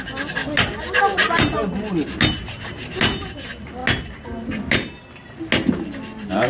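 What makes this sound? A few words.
machete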